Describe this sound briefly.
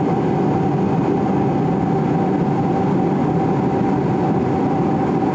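Steady cabin noise of a Boeing 747-400 in flight, heard from inside the cabin beside the wing: an even, loud drone of engines and rushing air with one steady whine running through it.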